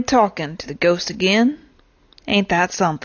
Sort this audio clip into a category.
Speech > Solo speech